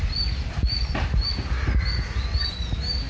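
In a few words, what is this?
raptor shriek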